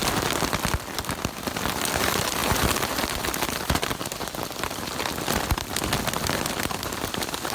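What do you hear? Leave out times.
Hailstorm.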